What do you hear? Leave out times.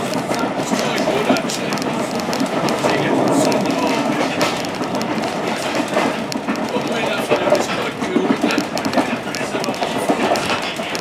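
Running noise of a train carriage in motion: a steady rumble with wheels clicking over the rail joints.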